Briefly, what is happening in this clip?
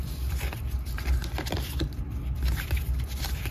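Stack of 1991 Upper Deck baseball cards being flipped through by hand: a run of soft cardboard slides and light taps over a steady low hum.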